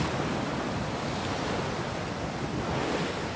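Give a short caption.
Heavy surf driven by gale-force wind.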